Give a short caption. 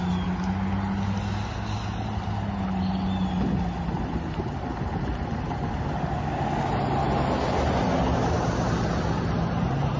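Road traffic passing: cars and a pickup truck going by one after another, tyre and engine noise swelling and fading.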